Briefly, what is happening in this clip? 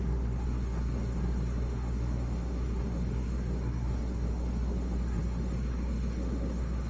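Steady electrical hum with many overtones on an old VHS recording, unchanging throughout, masking any faint outdoor sound.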